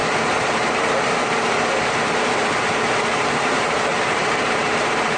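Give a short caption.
Steady, unchanging mechanical hum and hiss of a parked police command truck's machinery running, like an idling engine.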